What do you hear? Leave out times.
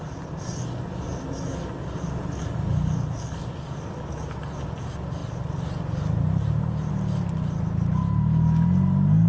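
Low rumble that swells and fades several times, with a single sharp click late on.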